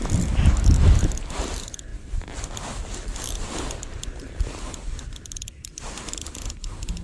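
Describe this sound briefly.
Close rustling and crackling of a winter jacket and gloved hands handling an ice-fishing rod and spinning reel.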